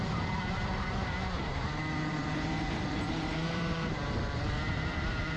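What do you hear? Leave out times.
Rotax 125 cc single-cylinder two-stroke kart engine at racing speed, its pitch climbing as it accelerates and dropping back when the throttle lifts, several times over.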